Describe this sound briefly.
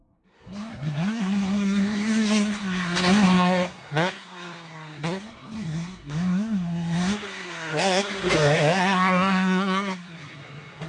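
Husqvarna TC 125 two-stroke motocross bike ridden around a dirt track, its engine revving up and dropping back again and again as the rider works the throttle and gears.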